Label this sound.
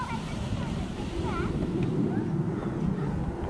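children's voices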